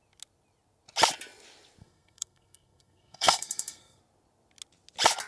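Arcturus AK-12 airsoft electric rifle (AEG) firing three times, about two seconds apart. Each shot is a sharp crack from the gearbox cycling, with a short rattling tail.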